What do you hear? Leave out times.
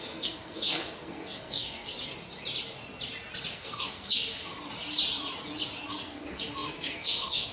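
Birds chirping.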